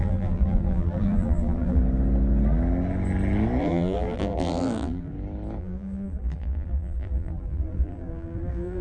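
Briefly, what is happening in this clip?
Hyundai Elantra N's turbocharged 2.0-litre four-cylinder accelerating hard from a standing start.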